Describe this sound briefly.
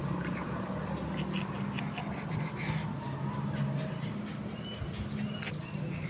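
Stray cat purring faintly and steadily while being stroked by hand.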